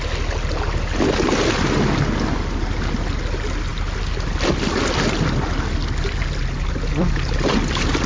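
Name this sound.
sea waves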